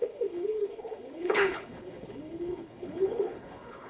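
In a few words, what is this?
rooster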